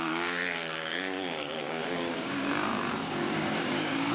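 Off-road motorcycle engine running hard on a dirt track, its revs rising and falling as the rider works the throttle.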